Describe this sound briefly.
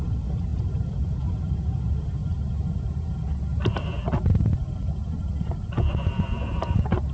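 Steady low outdoor rumble.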